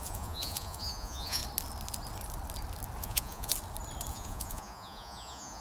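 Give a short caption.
Birds chirping and tweeting over a steady low rumble, with scattered small crackles from the tiny wood fire under the miniature pan.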